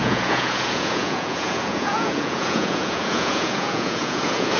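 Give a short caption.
Yamaha 40 hp outboard motor running with a steady low hum under the wash of sea water and wind on the microphone.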